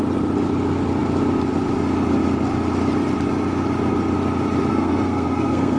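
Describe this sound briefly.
A boat's engine running steadily: a constant, even engine drone with a low hum that does not change throughout.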